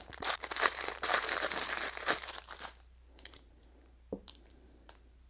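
Thin clear plastic packaging crinkling and tearing as a tool is unwrapped, for about three and a half seconds; then a few faint clicks and taps.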